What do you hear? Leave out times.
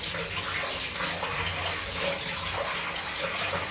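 Water running steadily from a bathroom tap into a sink, with small irregular splashes.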